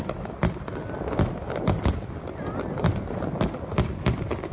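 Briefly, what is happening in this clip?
Aerial fireworks display.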